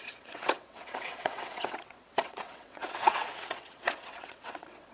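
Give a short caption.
Crinkle-cut shredded paper filler rustling and crinkling as a hand rummages through it in a cardboard box, coming and going irregularly.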